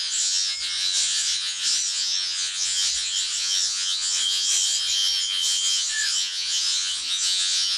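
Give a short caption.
Bird-lure call recording: a dense, noisy chorus of many small birds chirping and twittering at once.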